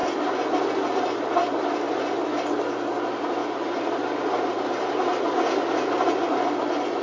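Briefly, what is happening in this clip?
Metal lathe parting off a spinning metal rod with a cut-off blade at slowed speed: steady cutting noise over the motor hum, with only mild chatter.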